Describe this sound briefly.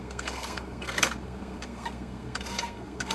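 Vintage Singer slant-shank sewing machine zigzag-stitching slowly over a button held under a button foot, giving a string of irregular clicks from the needle mechanism over a steady low hum. These are repeated passes across the button's holes to secure it.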